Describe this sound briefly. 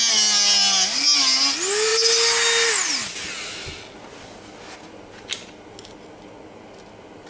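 Dremel rotary tool cutting through a steel motorcycle chain's master link. Its high whine sags in pitch each time the wheel bites into the metal and climbs again when eased off, several times over.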